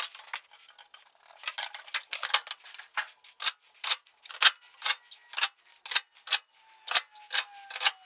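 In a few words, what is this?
sheet metal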